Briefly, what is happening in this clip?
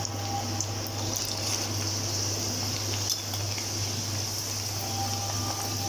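Chana dal frying in hot oil in a karahi, bubbling and sizzling hard just after going in as its moisture cooks off.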